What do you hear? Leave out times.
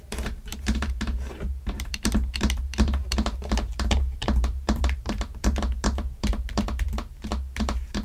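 Long fingernails tapping rapidly on a toy's packaging box.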